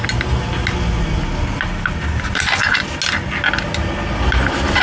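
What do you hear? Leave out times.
Hand tools and small metal parts clinking and tapping at irregular intervals during motorcycle engine work, short sharp metallic clicks.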